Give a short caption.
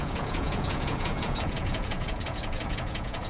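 A boat's engine running with a fast, even knocking beat.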